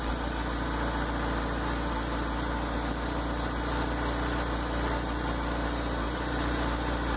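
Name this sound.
motorcycle engine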